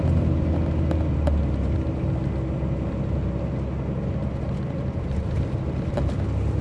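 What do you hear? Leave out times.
Caterpillar C13 diesel engine of an MCI D4500CL coach heard from inside the bus while it is under way.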